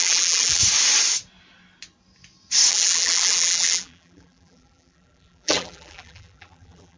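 Compressed-air blow gun blasting air through small cleaned spray-gun parts in two bursts of about a second and a half each, clearing loosened crud from their holes. A brief sharp sound follows about five and a half seconds in.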